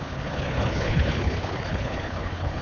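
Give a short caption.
A car driving past.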